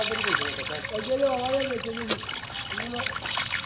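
Shallow water trickling through a cut in a mud bank, where stranded fish are flapping, with a person's voice calling or talking indistinctly over it in three short stretches.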